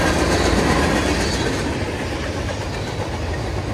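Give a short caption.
Freight cars of a mixed manifest train rolling past at close range.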